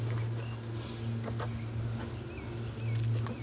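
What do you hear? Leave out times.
Small clicks, taps and faint squeaks of a plastic fitting and quick disconnect being handled and screwed by hand onto a pond autofill valve, over a steady low hum.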